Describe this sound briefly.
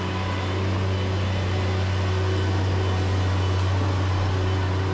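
Bobcat MT100 mini skid steer's engine running steadily under throttle.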